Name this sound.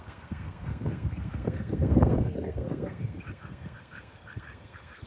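duck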